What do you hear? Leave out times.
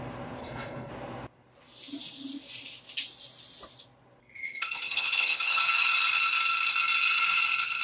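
Running water, in several bursts.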